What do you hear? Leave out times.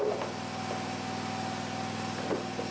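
A hand wrench clicking and knocking on a spindle pulley cover bolt of a Bad Boy Maverick zero-turn mower deck.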